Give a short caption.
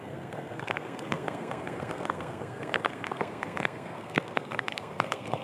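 Steady wash of choppy sea water and surf around someone standing in it, with scattered sharp clicks and ticks.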